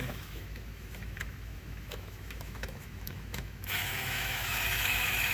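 Kid Nitro toy power drill's small battery motor and gears running as it drives a screw to fix a wheel to the toy car. The motor starts about three and a half seconds in and gets louder, after a few light clicks.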